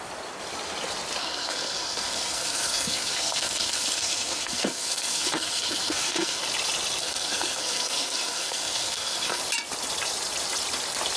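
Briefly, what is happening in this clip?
Campfire coals hissing and crackling steadily, with a few sharp metallic clanks as a cast iron camp oven and its lifting hook are handled and set down on the coals.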